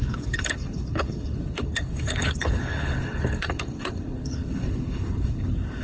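Scattered light clicks and taps from hands handling fishing line, jig and gear in a boat, about ten in the first four seconds, over a low steady rumble.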